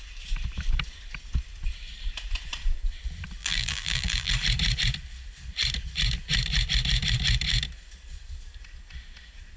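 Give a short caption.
Airsoft rifle firing on full auto in rapid clicking bursts.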